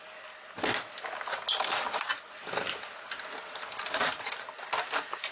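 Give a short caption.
Sizzix Big Shot die-cutting machine being hand-cranked, the plastic cutting plates with the die and paper pressed through its rollers: scattered clicks and knocks.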